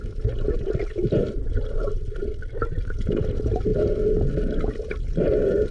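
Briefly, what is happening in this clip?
Muffled water sloshing and bubbling heard from an underwater camera.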